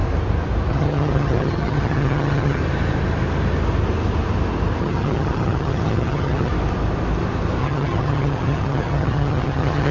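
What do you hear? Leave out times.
Steady low rumble and hum of a river cruise boat's engine, heard inside its cabin.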